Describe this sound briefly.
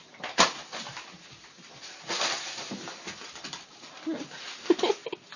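Dogs playing with toys on a wooden floor: scuffling, rustling and knocks, with a few short falling dog vocalisations.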